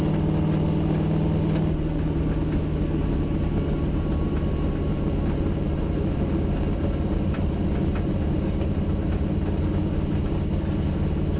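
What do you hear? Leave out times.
Cammed 351 Windsor V8 with forward-facing headers, heard loud from inside the Fox-body Mustang's cabin while cruising at a steady pace.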